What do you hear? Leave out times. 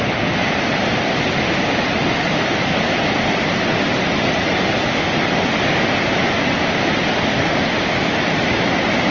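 Floodwater of a creek in spate rushing steadily past a bridge, a continuous even noise with no break or change.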